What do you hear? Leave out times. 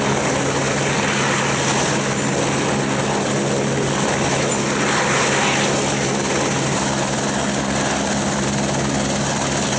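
Helicopter's main rotor and turbine running at hover close to the ground, a steady, loud beat and whine.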